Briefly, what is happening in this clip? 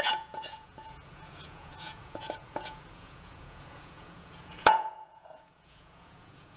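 A metal spoon knocks and scrapes against a pan as roasted flour is emptied from it.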